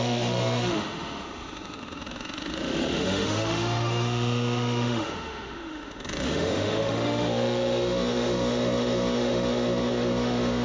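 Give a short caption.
Gas backpack leaf blower running at full throttle with a steady high-pitched drone. The throttle is let off several times and the engine revs back up each time.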